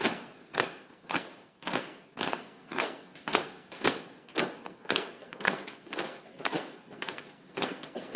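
A flag-raising troop marching in step, their shoes striking the paving together in an even rhythm of about two footfalls a second.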